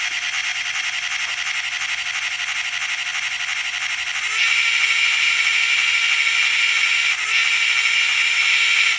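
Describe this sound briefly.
Steam locomotive sound from a DCC sound decoder playing through a small speaker.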